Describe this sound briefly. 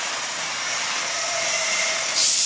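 Loaded log truck driving across a ferry's steel transfer-span apron, its diesel engine running.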